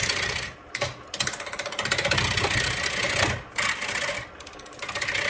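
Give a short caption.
Wood lathe spinning a large wooden vase blank while a hand-held turning tool cuts into it, making a loud, continuous noise.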